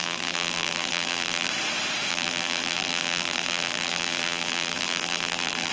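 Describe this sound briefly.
Water pouring over a low dam spillway and churning in the pool at its foot.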